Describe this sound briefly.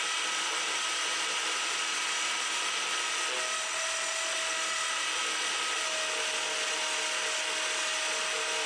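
Power drill running at a steady speed, its bit grinding into a smartphone's glass screen.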